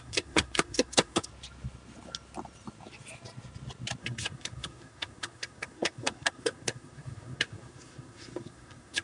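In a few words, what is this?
ink blending tool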